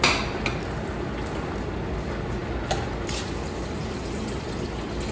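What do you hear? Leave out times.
Water poured from a jug into a hot pot of rice on the stove.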